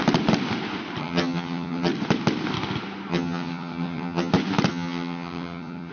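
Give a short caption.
Fireworks display in a rapid barrage.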